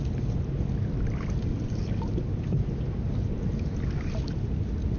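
Gillnet being paid out by hand over the side of a boat into the river: small splashes and drips of water over a steady low rumble, with a few soft knocks against the boat.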